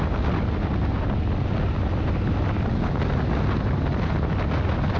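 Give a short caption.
Loud, steady wind noise on the microphone of a camera mounted on a bagger motorcycle riding at highway speed, with the motorcycle's engine and road noise underneath.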